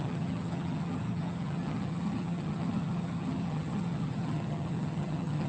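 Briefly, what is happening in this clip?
Monster truck engines (supercharged V8s) running loud and steady as the trucks drive across the arena dirt.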